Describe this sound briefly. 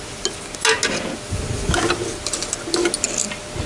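Scattered sharp metallic clicks and clinks of a ring spanner and steel drill bits working the timing-belt tensioner roller as it is turned to tension the belt.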